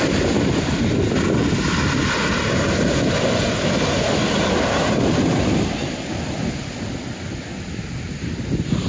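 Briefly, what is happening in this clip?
Ocean surf breaking and washing up a sandy beach, swelling and fading in long waves of sound, with wind rumbling on the microphone.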